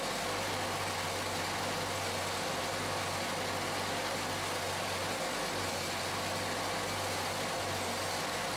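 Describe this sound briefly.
Homemade single-cylinder, air-cooled bicycle engine running steadily on the bench without its cooling fan or shroud, kept going by feeding it fuel from a bottle.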